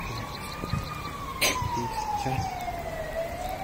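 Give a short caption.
A faint siren wailing.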